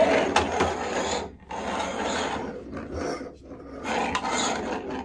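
Wheels of two Disney Cars Track Talkers toy cars, Lightning McQueen and DJ, rolling back and forth across a wooden tabletop with a rasping rub, in pushes broken by brief pauses about one and a half seconds in and again after three and a half seconds.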